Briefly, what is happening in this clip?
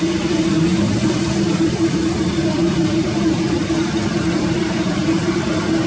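Jet engines of a Boeing 787 Dreamliner running steadily at low power while the airliner rolls along the runway, a constant hum with one strong steady tone and no spool-up.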